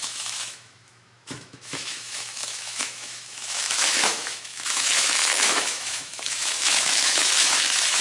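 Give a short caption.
Plastic bubble wrap crinkling and rustling as it is handled and pulled apart by hand.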